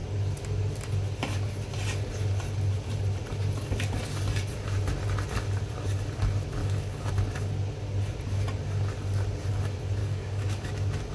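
A steady low hum that pulses slightly, with soft scattered rustling and light clicks as banana leaves are handled and folded around grated cassava filling.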